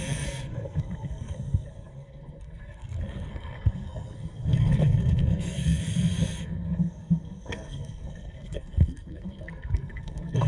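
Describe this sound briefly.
A scuba diver breathing through a regulator underwater.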